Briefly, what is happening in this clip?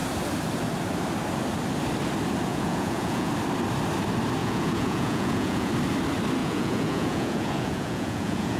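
Rough surf breaking and washing up a beach: a steady, loud rush of water.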